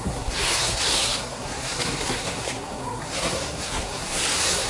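Wind rumbling on the microphone, with three soft swells of hiss from small waves lapping against an inflatable boat.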